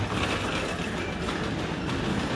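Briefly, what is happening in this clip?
Shopping trolley rolling along a supermarket aisle floor, a steady rumble with its wheels and wire cage rattling.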